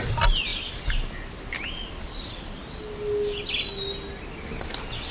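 Forest ambience: a steady high insect buzz, scattered short bird chirps and a long high whistle sliding downward, with a dove's soft low coo twice a little past the middle. Footsteps rustle in leaf litter near the end.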